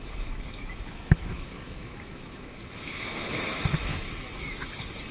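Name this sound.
waves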